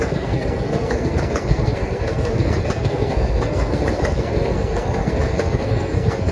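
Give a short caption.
Diesel-hauled Hazrat Nizamuddin–Vasco Goa Superfast Express passing.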